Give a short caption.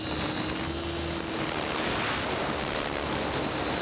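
Align T-REX 600E PRO electric RC helicopter in flight, heard from a camera on its frame: a steady high motor and gear whine over the rotor noise, wobbling slightly in pitch as it flips and rolls.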